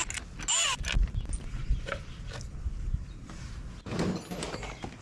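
A cordless drill-driver runs in two short bursts near the start, its pitch rising and falling as it backs out the screws holding a plastic engine case protector. Low knocks of parts being handled follow, with a louder clatter about four seconds in.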